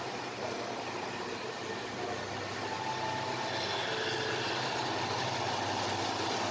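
Diesel locomotive approaching along the track, its engine running with a steady low hum that grows gradually louder.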